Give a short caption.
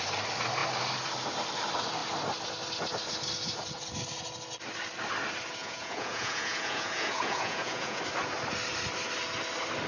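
High-pressure water jet from a pressure washer wand hissing as it blasts the sheet-metal casing and frame of a generator, with a steady hum underneath.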